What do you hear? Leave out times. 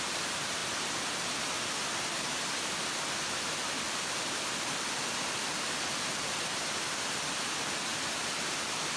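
Tall waterfall cascading down a steep rock face: a steady, even rush of falling water, mostly hiss with little low rumble.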